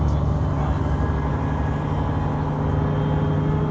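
An engine running steadily, with an even low hum.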